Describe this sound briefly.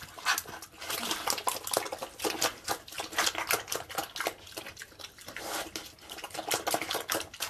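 A young pig eating wet slop from a trough: continuous slurping and smacking with many quick wet clicks of chomping jaws, and crunching of eggshells in the slop.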